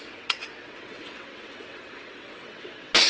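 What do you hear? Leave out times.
Sharp metal-on-metal knocks with a short ring after each, as a 32 ring spanner is struck down against a new oil seal on a TVS XL100 front fork tube to seat it.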